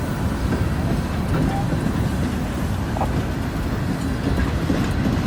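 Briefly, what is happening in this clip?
Freight train of steel open-top hopper cars rolling steadily past at close range, the wheels rumbling on the rails.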